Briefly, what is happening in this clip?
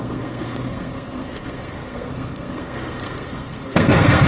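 Car burning fully ablaze: the fire roars and crackles steadily.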